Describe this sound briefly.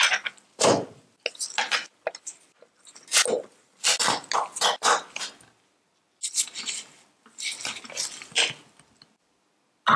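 Thin metal wire arms being hooked into a small metal toy carousel hub: irregular light metallic clicks, taps and scrapes.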